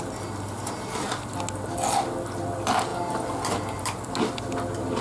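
A person chewing food, with irregular small clicks and crackles as chopsticks tap a ceramic bowl. A couple of louder clicks come about one and a half and two and a half seconds in.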